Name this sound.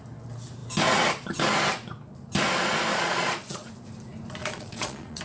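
heat gun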